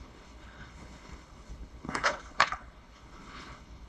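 A metal sculpting tool being picked up: two short clicks about half a second apart, a little past halfway.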